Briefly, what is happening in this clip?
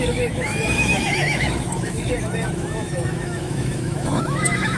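A horse whinnying, in short calls that rise and fall, amid the chatter of a market crowd over a steady low hum.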